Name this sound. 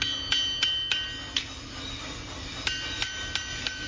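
hammer on anvil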